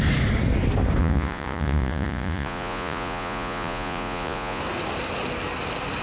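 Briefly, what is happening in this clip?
City street traffic.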